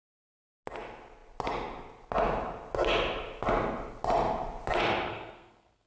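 Slow footsteps echoing in a large empty space: seven evenly paced steps, about two-thirds of a second apart, each trailing off in reverberation.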